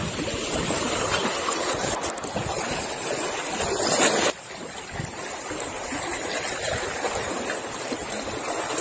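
Sea water washing against shoreline rocks: a steady rushing noise that drops suddenly to a lower level about halfway through.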